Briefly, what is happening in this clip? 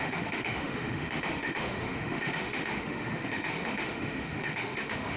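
Freight train of covered boxcars rolling past close by.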